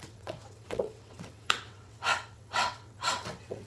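A woman's breathy, voiceless phonics sound "h" repeated in short puffs, about half a second apart.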